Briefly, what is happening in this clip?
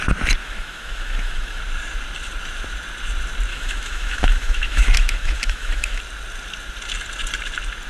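Bicycle ridden over a rough, rocky path, with clusters of rattles and knocks as it jolts over bumps.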